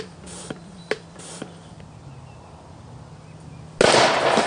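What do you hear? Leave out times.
Homemade 4-inch PVC vacuum cannon firing.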